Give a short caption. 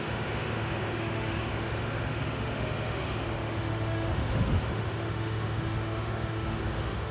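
New Holland TM190's six-cylinder diesel running steadily under full load as the tractor pulls a weight-transfer sled.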